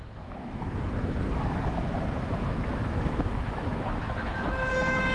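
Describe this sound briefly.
Car horns from passing traffic.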